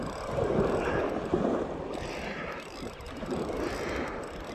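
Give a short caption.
Van Staal X-series spinning reel being cranked.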